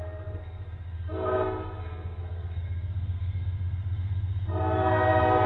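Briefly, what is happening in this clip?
Norfolk Southern AC44C6M diesel locomotive sounding its horn in a series of long and short blasts for a grade crossing as it approaches, over a low engine rumble that grows louder.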